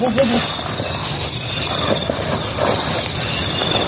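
Crickets chirping in a steady, rapid pulsing trill. A brief wavering human groan sounds during the first half second.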